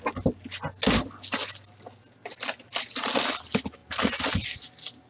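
Plastic shrink-wrap being torn and crinkled off a sealed hockey card box, in a run of short ripping and crackling bursts, with one sharp snap about a second in.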